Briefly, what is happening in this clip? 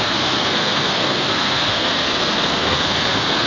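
Fast river riffle rushing over rocks: a steady, even hiss of white water.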